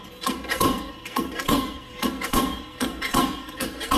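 Slide hammer striking its end stop over and over, about ten sharp metallic clanks that each ring briefly, as it jerks a seized front wheel hub out of the wheel bearing on a BMW 328xi. The hub is not coming free yet.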